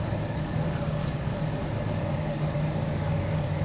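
Steady low hum of a car idling, heard from inside the cabin.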